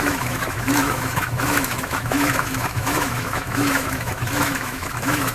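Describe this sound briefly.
Brastemp Vantage 8.5 kg high-efficiency top-load washing machine agitating its load.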